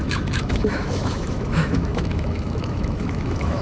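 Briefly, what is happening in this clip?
Steady wind on the microphone and water noise around an open boat while a fish is fought on rod and baitcasting reel.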